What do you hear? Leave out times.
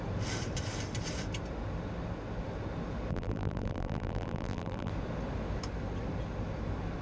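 Steady cockpit noise of a Boeing 737-800 on approach: a low, even rush of airflow and engine drone.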